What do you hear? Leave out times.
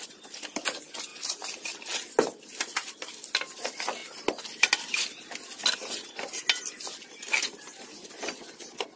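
Bricklaying work: irregular clinks, knocks and scrapes of fired red clay bricks being picked up, set down and worked into place by hand.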